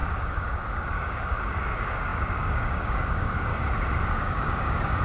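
Steady rushing, wind-like noise with a deep rumble beneath it, with no tune or voice.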